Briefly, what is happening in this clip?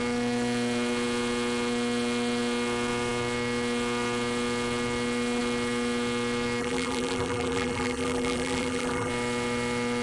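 Steady electrical hum-buzz made of many even, unchanging tones. Its pitch does not follow the plane's changing motor current, which points to interference on the FPV video link's audio rather than the motor itself.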